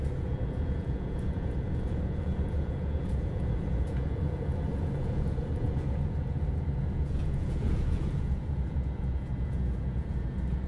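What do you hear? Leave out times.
MAN Lions City NL323 city bus's diesel engine and drivetrain running while the bus is under way, a steady low rumble.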